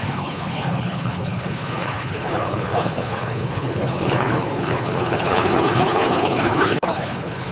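Ferrari 458 Speciale's 4.5-litre flat-plane V8 idling with a steady low drone, with people talking nearby.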